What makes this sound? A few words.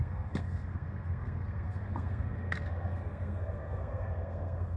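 tennis racket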